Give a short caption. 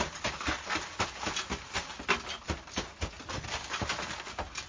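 Shattered tempered oven-door glass being knocked and scraped out of its frame with a wooden-handled tool: a dense run of crunching, tinkling glass pieces and sharp knocks.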